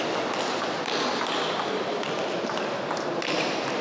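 Table tennis rally: the ball clicking sharply off the players' bats and the table, about two hits a second, over a steady background hum of the hall.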